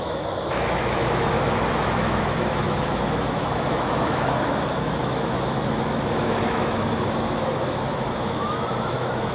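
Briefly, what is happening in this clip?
Road traffic noise.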